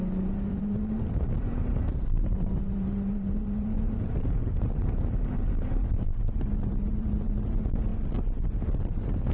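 Car engine heard from inside the cabin under acceleration, its note climbing in pitch, dropping back a couple of times and climbing again, over loud road and wind noise.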